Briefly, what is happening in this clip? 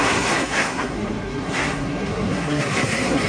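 Double-stack intermodal well cars of a freight train rolling past close by: steady rumble and clatter of steel wheels on the rail, with a higher wheel squeal coming and going.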